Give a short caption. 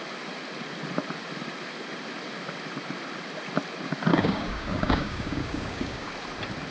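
Creek water running steadily over stones.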